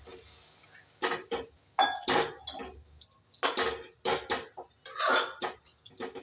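Metal spatula stirring a wet jackfruit curry in a metal kadhai: a series of irregular scrapes against the pan and squelches of the sauce, with no steady rhythm.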